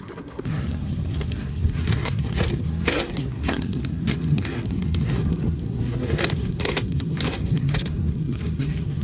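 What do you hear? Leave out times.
A hand-cranked ice auger being turned into very thick ice: a steady grinding rumble with frequent crunching clicks as the blades bite and chips break away.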